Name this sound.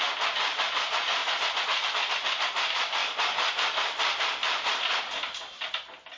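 engine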